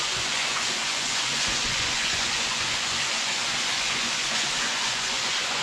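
Steady rush of a creek's water running over rocks inside a narrow rock gorge, an even hiss without breaks.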